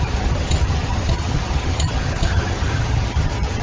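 Computer mouse clicking: about five faint, separate clicks, roughly half a second to a second apart.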